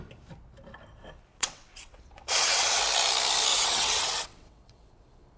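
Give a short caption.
Open-end wrench clicking on the hex of a BMW N62 V8's exhaust camshaft as it is turned against the valve springs: a few sharp metallic clicks and knocks.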